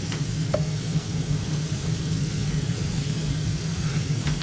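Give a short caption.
Burgers sizzling on a hot grill as a steady hiss, over a constant low hum, with a few scattered taps and clicks.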